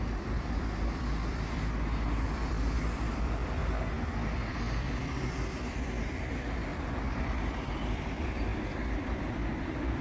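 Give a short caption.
City street traffic noise: a steady mix of cars and engines with a deep rumble underneath.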